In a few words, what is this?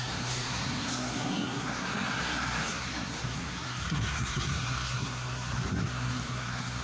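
engine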